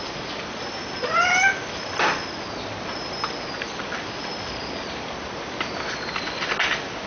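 A cat gives one short meow that rises in pitch about one and a half seconds in. A couple of sharp clicks follow, the loudest near the end.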